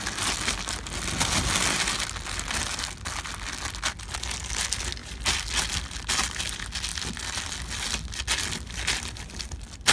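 Thin plastic bag crinkling irregularly as a hand squeezes and kneads it, mashing the strawberries inside into juice.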